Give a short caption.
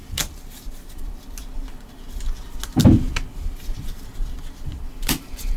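Gloved hands handling a stack of Bowman baseball cards: scattered clicks and flicks of card stock.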